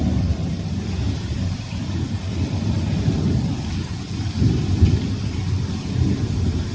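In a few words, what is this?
rain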